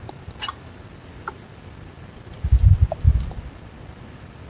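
A few light clicks, then a cluster of soft low knocks about three seconds in, from tools and hands handling a circuit board on a workbench.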